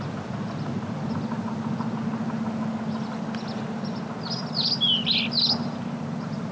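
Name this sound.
bird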